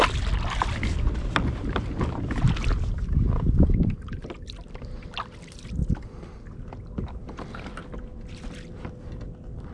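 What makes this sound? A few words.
motorboat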